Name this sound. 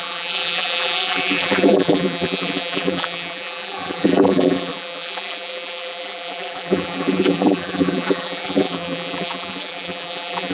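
RC airplane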